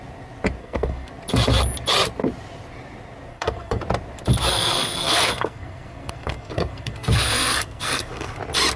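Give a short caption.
Cordless driver running in short bursts on the screws of wooden cabin trim, with knocks and clicks of handling in between.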